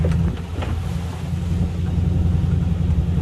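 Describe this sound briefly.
A fishing boat's engine running steadily at cruising speed, a deep hum, with the hull and spray sloshing through choppy water and wind buffeting the microphone.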